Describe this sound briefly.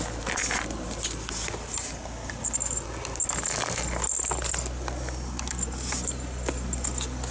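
Kittens batting at a feather wand cat toy on concrete: scattered light clicks, taps and rattles at irregular intervals.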